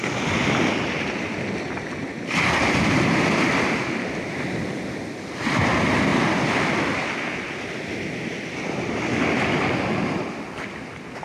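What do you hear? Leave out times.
Sea surf breaking on a sandy beach.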